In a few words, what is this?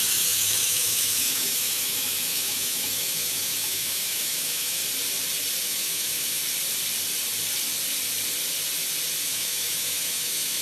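faucet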